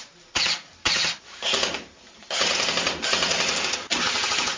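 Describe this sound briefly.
Airsoft guns firing on full auto at close range, in several long rapid bursts with short breaks between them.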